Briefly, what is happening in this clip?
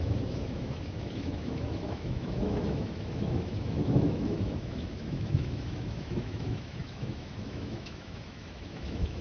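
Steady rain with rolling thunder.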